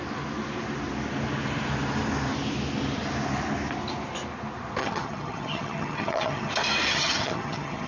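Metal kitchen tongs tossing fried potato fries in a plastic colander, with a few sharp clacks and a short rattle in the second half. A steady low hum runs underneath.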